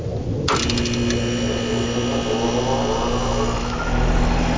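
Air conditioner condenser starting up: the contactor pulls in with a sharp clack, then the compressor hums and the motors come up to speed with a rising whine. Near the end the unit's running sound grows deeper and louder.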